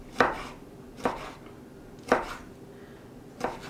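Chef's knife dicing tomatoes on a wooden cutting board: four separate knife strokes knocking on the board, about a second apart.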